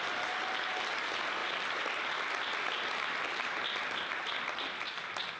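A roomful of people applauding: dense, steady clapping that thins out and fades over the last second or so.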